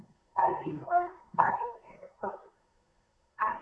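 A dog barking several times in quick succession, starting about half a second in.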